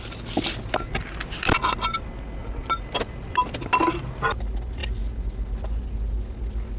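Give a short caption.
Plastic pipe, fittings and a repair coupling knocking and clicking as they are handled and slid together: a string of sharp separate clicks and clunks at irregular intervals, over a low steady rumble.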